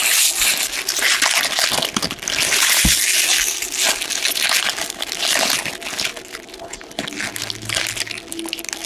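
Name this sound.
foil wrapper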